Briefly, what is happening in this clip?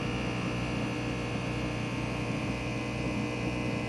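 A small engine running steadily.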